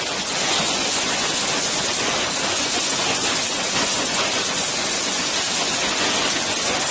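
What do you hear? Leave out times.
KM 60 cashew colour sorting machine running: a steady, even rushing hiss like rain.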